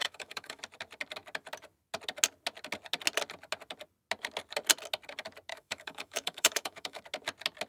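Fast typing on a keyboard: dense runs of sharp key clicks, with brief pauses about two and four seconds in, thinning to a few separate clicks near the end.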